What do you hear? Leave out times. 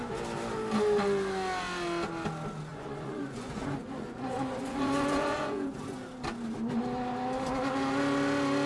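Ferrari V8 in a Subaru Impreza rally car driven hard, its pitch rising and falling as it revs up and comes off the throttle.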